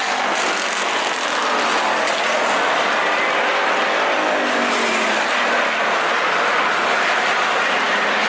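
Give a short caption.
A field of dirt-track stock cars racing, several engines running at once with their pitch rising and falling as the cars pass.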